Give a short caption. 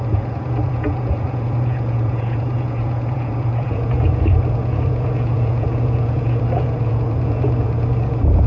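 Dishes being washed by hand: a sponge scrubbing a plastic cup, with scattered knocks and clunks of dishes against the sink.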